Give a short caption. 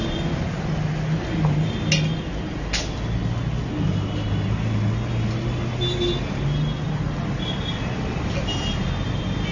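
Steady rumble of road traffic and vehicle engines running nearby.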